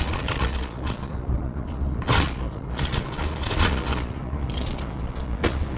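A plastic fertilizer bag being handled, crinkling and crackling in irregular clicks, one louder snap about halfway through, over a low rumble of wind on the microphone.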